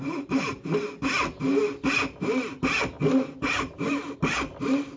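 Veritas dovetail saw, a fine-toothed backsaw, cutting on an angle into a board with quick, even back-and-forth strokes, about three a second.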